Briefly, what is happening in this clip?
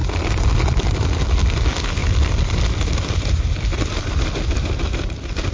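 Plastic bag crinkling and rustling as dry groundbait is poured from it into a plastic bucket, a continuous dense crackle of fine clicks.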